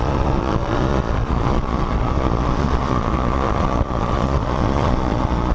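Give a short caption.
A motorcycle engine under way, its pitch rising and falling with the throttle through the bends, under heavy wind noise on the bike-mounted microphone.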